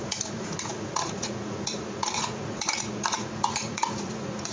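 Metal spoon clinking and scraping against glass bowls as chopped onion is scraped out of one bowl into another, in a string of irregular light clinks.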